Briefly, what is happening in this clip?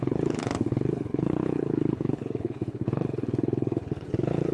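Straight-piped 110cc Chinese quad's small single-cylinder engine running loudly on a rough, muddy trail.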